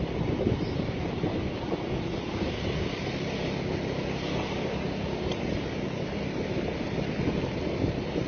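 Motor scooter under way, its engine noise mixed with wind rushing over the phone's microphone in one steady, low rush.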